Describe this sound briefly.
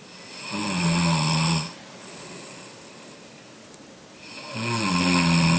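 A sleeping man snoring.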